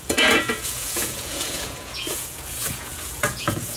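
Large aluminium cooking pot and lid clanking: one loud metallic clang with a brief ring about half a second in, then two lighter knocks near the end.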